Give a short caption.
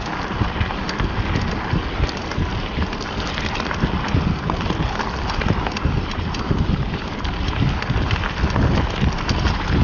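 Wind buffeting the microphone over the rumble and crunch of mountain bike tyres rolling along a gravel track, with small rattles from the bike.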